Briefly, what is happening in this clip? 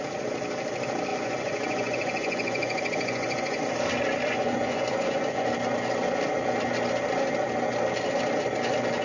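Old drill press running with a twist bit cutting into a stainless steel cigarette-lighter cap, the motor's steady hum underneath.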